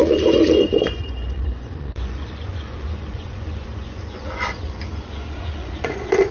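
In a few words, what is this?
water pouring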